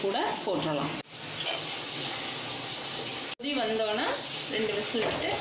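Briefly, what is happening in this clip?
A woman talking.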